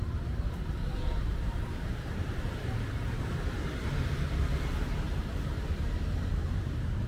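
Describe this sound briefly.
Street ambience: a steady rumble of motor traffic going by, with faint voices.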